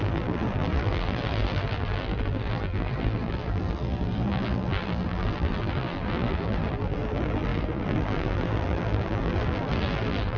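Side-by-side UTV engine running hard at speed, heard from on board, with heavy wind buffeting the microphone; the engine note drifts up and down a little as the throttle changes.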